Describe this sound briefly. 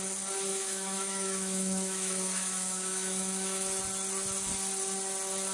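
Electric orbital sander with 80-grit paper running steadily against a hardened floor-leveling cement skim coat: a constant motor hum under a high hiss of the pad on the surface.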